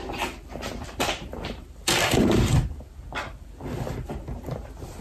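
Backpack being rummaged: fabric rustling and a few soft knocks as a laptop is worked out of the bag's padded laptop compartment, the loudest rustle about two seconds in.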